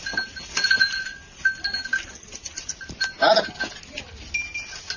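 A small puja hand bell rung in quick strokes, its ringing tone coming and going, with one short goat bleat about three and a half seconds in.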